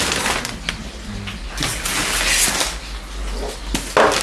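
Clear plastic wrapping rustling and crinkling in bursts as it is pulled off a washing machine, with one sharp noise near the end that is the loudest sound.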